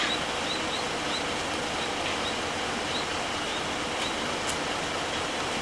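Hino Rainbow II city bus's diesel engine idling at a stop, a steady even hum.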